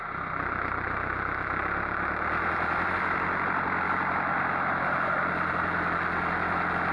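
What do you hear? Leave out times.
Fendt 311 tractor's diesel engine running steadily as the tractor drives.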